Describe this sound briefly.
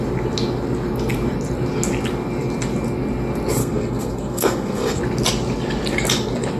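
Close-up eating sounds of fufu and chicken stew eaten by hand: chewing with frequent small wet clicks and smacks over a steady low hum.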